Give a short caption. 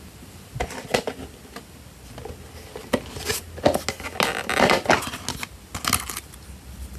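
Small hard-plastic cases being handled: scattered sharp clicks and taps of plastic, with short rustling and rattling as sequin shapes are shaken out of them.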